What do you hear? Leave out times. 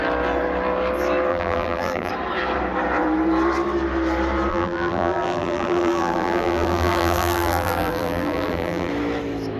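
Winged sprint car's V8 engine at speed, lapping a paved oval: its note rises and falls in long swells as it runs the straights and corners. The car stays loud throughout.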